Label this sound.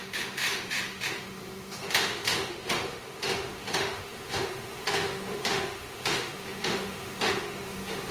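knocking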